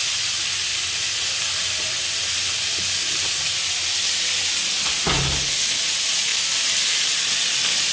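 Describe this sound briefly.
Squash and long string beans stir-frying in a nonstick wok over a gas burner: a steady sizzle with a spatula stirring through the vegetables. There are a few low knocks.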